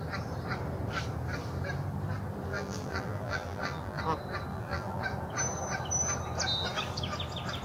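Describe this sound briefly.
Birds calling around a pond: many short, quickly repeated chirps and calls.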